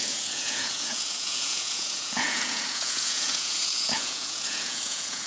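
Sausages sizzling on the steel grill top of a Firebox stove, a steady hiss, with three short clicks as they are lifted off the grill.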